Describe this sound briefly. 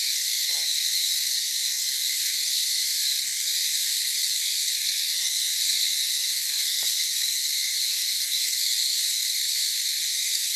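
A chorus of insects buzzing steadily at a high pitch.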